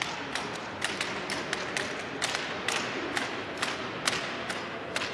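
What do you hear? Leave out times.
Rifle drill team working M1903 Springfield rifles: a rapid, irregular run of sharp slaps and clacks as hands strike the wooden rifles and the rifles knock into position.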